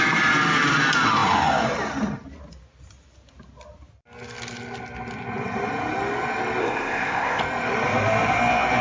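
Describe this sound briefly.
Electric stand mixer's motor running with a high whine.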